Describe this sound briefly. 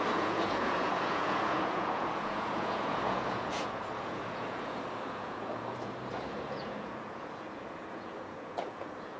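Street traffic noise that slowly fades, broken by a few sharp knocks.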